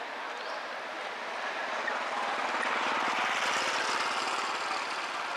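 A passing engine, its running swelling to loudest about three and a half seconds in and then fading away.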